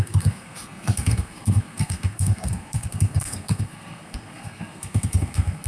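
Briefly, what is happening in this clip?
Typing on a computer keyboard.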